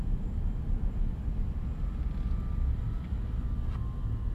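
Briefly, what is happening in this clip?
A car driving, with a steady low rumble of engine and tyre noise.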